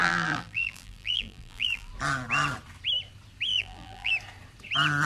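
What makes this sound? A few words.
goose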